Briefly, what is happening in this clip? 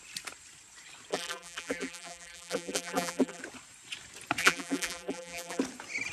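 A flock of white Muscovy ducks jostling at the water's edge: soft low calls and brief higher calls mixed with many short clicks and rustles.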